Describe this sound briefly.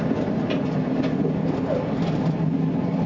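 Tatra T3S tram running, heard from the driver's cab.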